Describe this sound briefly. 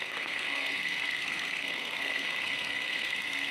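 Steady hiss and whir of old film noise, with scattered faint clicks.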